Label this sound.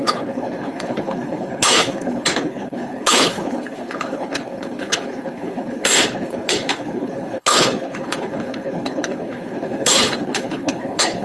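hammer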